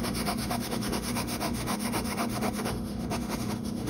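Pen scratching rapid back-and-forth crosshatch strokes on sketchbook paper, faint and evenly repeated.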